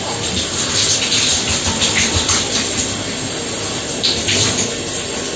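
Handheld shower head spraying water over a wet boxer dog and onto the tiled shower floor: a steady hiss of running water, with a few brief louder splashes.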